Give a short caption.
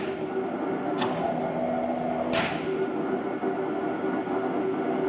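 V&O 75-ton OBI double-action punch press with its flywheel running at a steady hum, tripped through single strokes.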